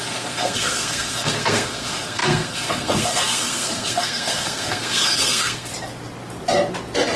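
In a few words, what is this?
kitchen sink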